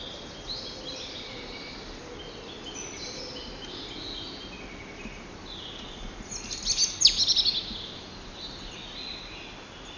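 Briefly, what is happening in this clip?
Great tit nestlings calling in four bursts of high-pitched chirps over a steady low hiss.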